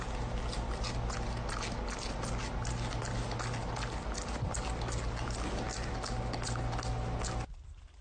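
Husky chewing a chip, many small crunching clicks over a steady low hum.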